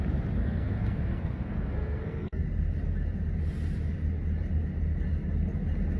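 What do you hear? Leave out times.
Union Pacific diesel-electric locomotive 697 running with a steady low engine rumble as it creeps toward the crossing.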